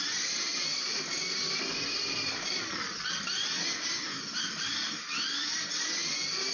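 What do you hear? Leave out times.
Kyosho Mini-Z MR-03 RWD 1/28-scale RC car's small electric motor whining as it laps the track, its pitch rising and falling again and again as the throttle is opened and let off.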